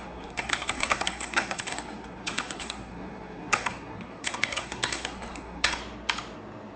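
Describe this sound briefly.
Typing on a Redragon K586 Brahma mechanical keyboard with Outemu Blue clicky switches: rapid key clicks in runs, with a couple of brief pauses.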